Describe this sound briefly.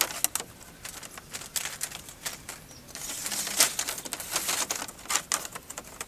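Bamboo poles and slats clattering and knocking as they are handled and set in place, in bursts of quick rattling clicks, with a few single knocks later.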